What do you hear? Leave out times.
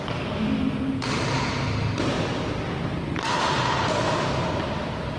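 Badminton rally.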